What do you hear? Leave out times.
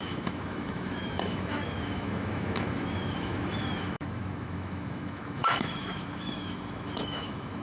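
Sharp smacks of a softball during an infield fielding drill, the ball being hit and snapping into a leather glove.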